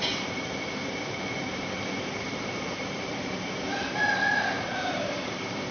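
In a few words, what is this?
rooster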